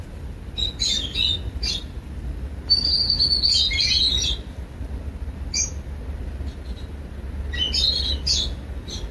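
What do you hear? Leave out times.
Small birds chirping in short high calls.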